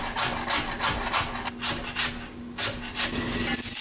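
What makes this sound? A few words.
frying pan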